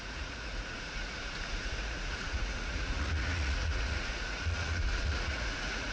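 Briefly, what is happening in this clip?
Whitewater rapids rushing and splashing around an inflatable raft.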